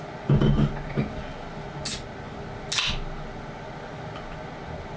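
Aluminium can of Bud Light Seltzer Hard Soda (Cherry Cola) being opened: a short hiss about two seconds in, then a louder crack of the tab with a brief fizzing hiss about a second later. Dull knocks and handling of the can come just before.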